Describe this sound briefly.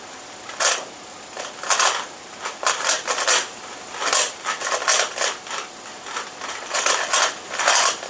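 3x3 Rubik's cube being turned fast in a speedsolve: rapid runs of plastic clicking and clacking from the layers turning, broken by short pauses, with a couple of louder knocks.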